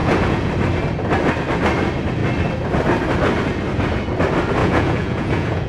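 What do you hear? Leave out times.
Norfolk Southern covered hopper cars rolling past at close range: a loud, steady rumble of steel wheels on rail, broken by frequent clacks as the wheels cross rail joints.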